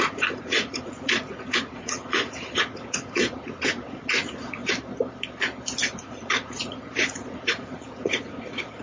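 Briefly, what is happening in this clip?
Close-miked eating of Oreo cookies and ice cream: chewing and mouth sounds with many short, sharp clicks coming irregularly.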